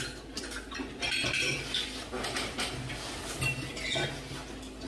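Spoons and forks clinking against ceramic plates and bowls while people eat, in scattered short clinks, with a few sharper ones about one and a half seconds in.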